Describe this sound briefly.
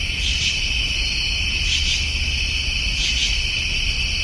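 Crickets chirping in a steady, continuous high trill.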